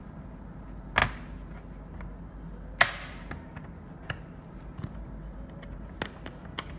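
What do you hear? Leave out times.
Plastic clips of a laptop's bottom case snapping free one after another as a plastic pry card is worked along the seam. It makes a series of sharp clicks at uneven spacing.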